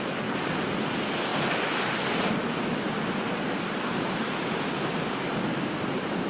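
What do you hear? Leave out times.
Rough inlet surf.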